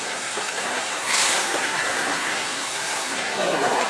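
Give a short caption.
Steam locomotive and its wooden carriages passing close by: steady steam hiss with the clatter of wheels over the rail joints, and a few louder puffs or knocks along the way.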